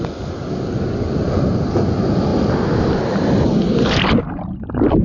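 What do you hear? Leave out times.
Sea waves surging and washing around the water's surface, heard from right at the waterline, with splashing and wind on the microphone.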